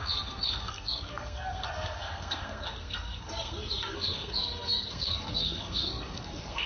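Ducklings peeping: runs of short, high calls, about three a second, at the start and again from about three and a half seconds in, over light splashing as they paddle in a basin of water.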